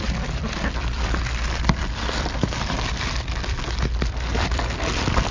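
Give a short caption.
Plastic poly mailer packages crinkling and rustling as they are pulled and worked out of a tightly packed metal post office box, with many sharp crackles throughout.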